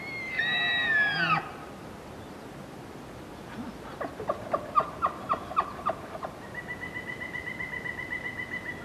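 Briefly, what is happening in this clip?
Bull elk bugling.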